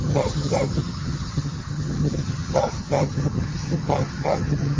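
A dog barking at an approaching person, the barks mostly coming in quick pairs with short pauses between the pairs, about seven barks in all.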